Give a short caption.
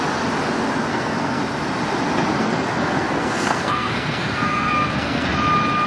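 Peterbilt semi truck's diesel engine running as the loaded rig pulls away.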